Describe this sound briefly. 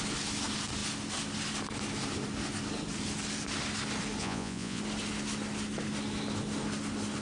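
Hands rubbing and working over a person's head and hair during a head massage, with a few sharp faint clicks, over a steady low hum.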